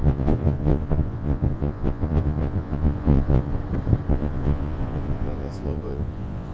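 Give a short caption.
Road and engine rumble of a moving vehicle with wind buffeting the microphone.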